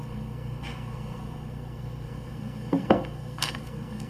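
A pint glass set back down on a table: a few short knocks and clinks about three seconds in, over a steady low room hum.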